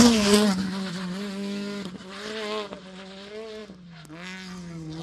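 Peugeot 208 rally car passing close at speed, loudest right at the start. Its engine's revs then rise and fall repeatedly as it pulls away, fading steadily.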